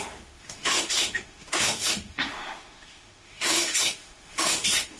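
Knife chopping lemongrass finely on a wooden chopping board: short knocks, mostly in pairs, about once a second, with a pause of about a second near the middle.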